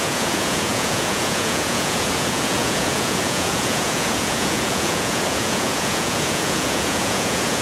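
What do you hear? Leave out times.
A tall waterfall with a 27-metre drop, a heavy flow of water pouring over the lip and falling onto rock, making a steady, unbroken loud rush.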